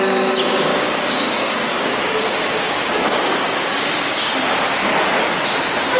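Small birds chirping: short, high, slightly falling chirps repeat every half second to a second over steady background noise. A man's chanted voice trails off just at the start.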